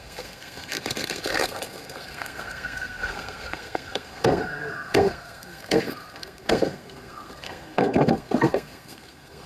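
Big knife hacking through a large tuna's head and collar, with sharp separate chops that come about every second from the middle on and three in quick succession near the end.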